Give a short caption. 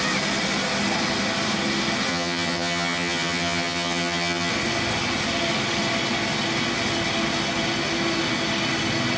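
Zipline trolley pulleys running along the steel cable: a steady whine that falls slowly in pitch, over a rushing hiss.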